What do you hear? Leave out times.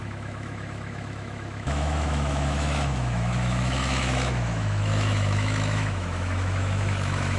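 Off-road Jeep engine running steadily at low revs, with a few short knocks, while the rig sits in a river crossing.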